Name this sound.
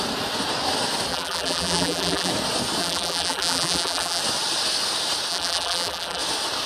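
firework fountain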